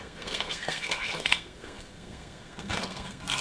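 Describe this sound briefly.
Fire cement being scraped out of a plastic tub and worked onto the top of a cast iron fireplace range: an irregular string of short scrapes and light knocks.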